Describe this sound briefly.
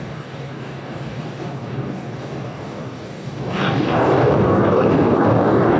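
Automatic car wash heard from inside the car: water spray and cloth brushes beating on the windshield and body make a steady rushing.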